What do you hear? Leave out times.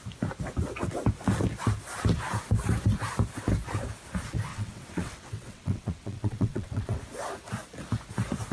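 Chihuahua puppy playing against a hand on a fabric sofa.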